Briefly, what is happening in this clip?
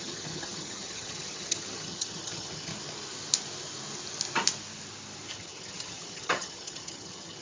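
Rava paniyaram frying in ghee in a paniyaram pan.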